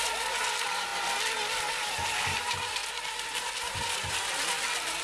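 Electric RC racing boats of the ECO Mini Expert class running at speed: a steady whine of several motors whose pitch wavers as they round the course, over a steady hiss.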